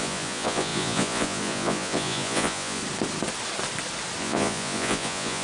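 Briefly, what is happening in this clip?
Siamese cat suckling and kneading a fleece blanket ('smurgling').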